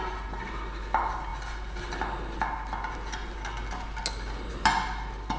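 Silicone pastry brush spreading oil inside an aluminium cake tin: faint brushing and scraping strokes, with a few light clicks of the tin being tilted and set back down on the counter.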